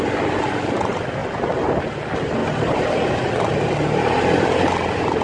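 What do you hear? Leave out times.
Off-road vehicle's engine running as it drives a dirt trail, its pitch rising and falling in slow waves with the throttle, over a constant noise of the ride on rough ground.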